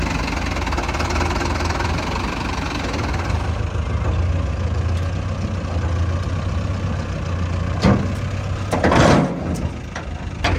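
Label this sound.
tractor engine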